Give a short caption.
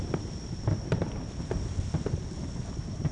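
Fireworks finale: a rapid barrage of aerial shells bursting.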